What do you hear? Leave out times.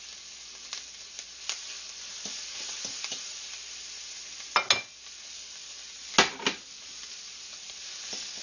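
Onions, bell peppers, broccoli, potatoes, turkey kielbasa and spaghetti squash sizzling in a hot frying pan while being stirred, with light clicks of the utensil against the pan.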